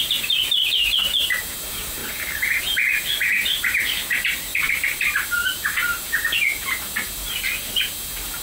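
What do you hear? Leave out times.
Canaries twittering: a steady run of short, quick chirped notes that goes on throughout.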